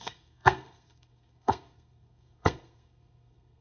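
A deck of tarot cards knocking against a tabletop: three sharp knocks about a second apart, after a fainter tap.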